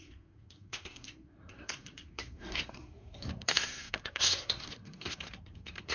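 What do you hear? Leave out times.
Steel tape measure being pulled out and handled.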